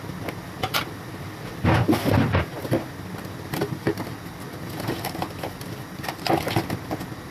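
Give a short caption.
Thin plastic film crinkling and rustling in scattered short bursts as it is pulled and pressed over a silicone mould.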